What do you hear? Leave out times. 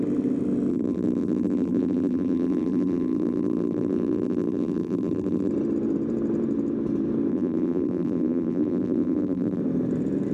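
Two-stroke motorcycle engine running on the road, its pitch rising and falling as the throttle and gears change.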